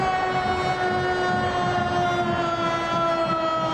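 Ice hockey arena goal horn sounding one long, unbroken blast whose pitch sinks slowly, marking a goal, over the noise of the crowd.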